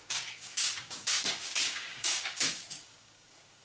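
Hands handling crocheted cotton yarn fabric and a yarn tail close to the microphone: about eight short, scratchy rustles, stopping about three seconds in.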